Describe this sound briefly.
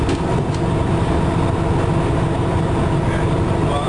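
Cabin of a 1996 Nova Bus Classic transit bus on the move: its Detroit Diesel Series 50 engine gives a steady rumble, with a constant whine on top, and the air conditioning is on.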